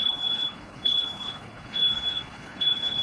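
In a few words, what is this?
backup alarm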